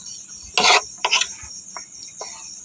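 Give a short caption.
A metal spoon scraping and knocking against a wooden tray as noodles are gathered.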